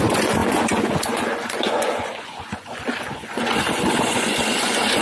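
Mountain bike rolling down a dirt trail: tyre and wind noise with frequent sharp clicks and rattles from the bike over the first two seconds. The noise drops away briefly in the middle, then the rolling noise returns.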